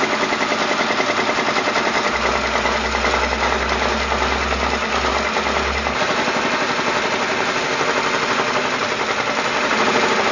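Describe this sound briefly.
Brother PR620 six-needle embroidery machine stitching steadily at full speed: a fast, even chatter of needle strokes as it sews out a monogram.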